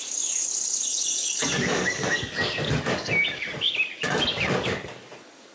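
A high, rapid bird trill, then a stretch of gritty scraping and crunching of sand against a plastic pond form as it is bedded in, with a few bird chirps mixed in. Near the end a cow starts to moo.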